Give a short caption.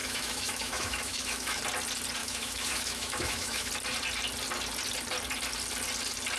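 A spatula stirring thick grits in a stainless-steel saucepan, giving small scrapes and clicks over a steady rushing hiss with a low hum underneath.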